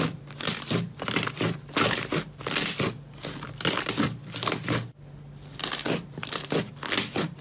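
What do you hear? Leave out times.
Hands squeezing, pressing and stretching slime, giving dense, irregular crackling and popping clicks.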